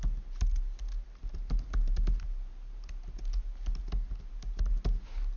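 Computer keyboard typing: a run of quick, irregular keystrokes as a username and password are entered, over a steady low hum.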